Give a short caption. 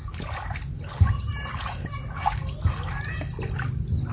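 Water trickling, sloshing and splashing in a large plastic tub as a young monkey swims and hands move through the water, with a few sharp knocks.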